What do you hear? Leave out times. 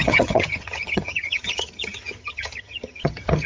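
Chickens clucking.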